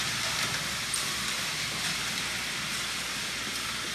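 Hot steel ball-peen hammer heads hissing as they are quenched in salt water and stirred with tongs: the hardening quench. A steady hiss that slowly dies down.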